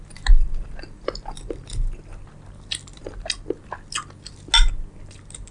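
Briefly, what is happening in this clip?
A person eating seafood boil close to the microphone.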